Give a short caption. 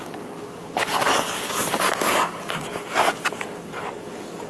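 Irregular scuffling, rustling and scraping as a small dog tussles with a toy on a rug, mixed with handling noise from the phone's microphone.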